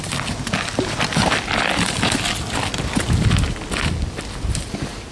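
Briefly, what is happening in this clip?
Water with young fish tipped out of a plastic tub into a lake.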